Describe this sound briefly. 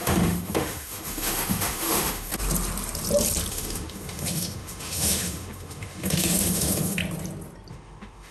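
Water running and splashing in a stainless steel kitchen sink as the sink is scrubbed and rinsed with a cloth, with a few sharp knocks.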